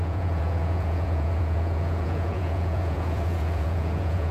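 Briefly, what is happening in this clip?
A tour boat's engine running with a steady low drone, over a hiss of water and wind on the microphone.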